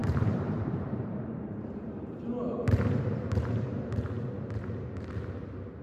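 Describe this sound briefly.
A football being kicked and bouncing on a hard indoor futsal court, heard as clusters of sharp thumps that echo around the hall.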